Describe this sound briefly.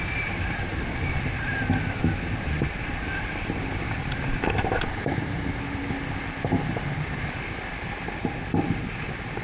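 Wind buffeting the microphone of a camera mounted on a tandem paraglider during launch and climb-out, heard as a low muffled rumble. A few sharp knocks from the harness and rigging come through.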